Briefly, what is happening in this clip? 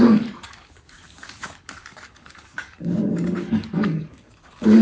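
Papillon puppies growling and whining in play: about six short calls spread through the stretch.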